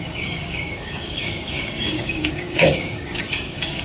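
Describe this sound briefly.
Hand wrench clicking and clinking against the tractor's steel housing as bolts are worked: a few single sharp clinks.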